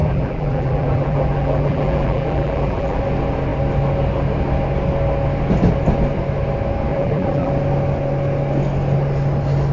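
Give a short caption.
Tobu 10030 series electric train running, heard from inside the car.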